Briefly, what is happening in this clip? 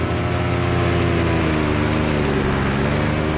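Powered paraglider trike's propeller engine running in flight.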